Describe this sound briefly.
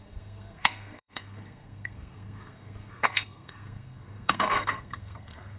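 A steel ladle scooping soup from a steel kadai and pouring it into steel bowls: scattered sharp metallic clinks of the ladle against the rims, with soup sloshing and pouring.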